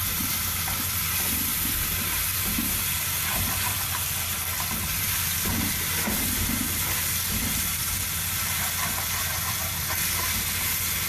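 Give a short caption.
Chopped onion and crushed garlic sizzling in hot oil in a steel pot while being stirred.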